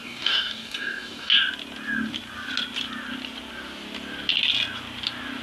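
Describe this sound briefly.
Dry coconut-frond leaflets crackling and rustling in short, sharp snaps as they are folded and tucked by hand into a woven mat.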